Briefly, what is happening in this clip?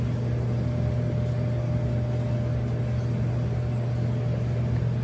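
Reef aquarium equipment running: a steady low mains hum from the pumps, with an even hiss over it.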